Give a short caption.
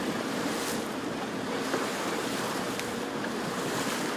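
Wind buffeting the microphone over the wash of waves.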